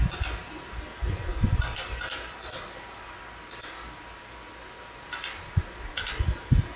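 Computer mouse clicking: about eight short, sharp clicks at irregular intervals, several in quick press-and-release pairs, with a quiet stretch in the middle.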